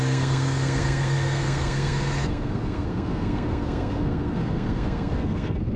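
Yamaha 90 four-stroke outboard running at speed, a steady engine tone over rushing wake water. About two and a half seconds in, the engine tone mostly gives way to rumbling wind and water noise as the hull throws spray through the chop.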